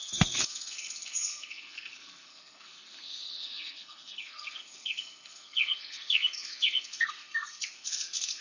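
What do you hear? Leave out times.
Small birds chirping and singing.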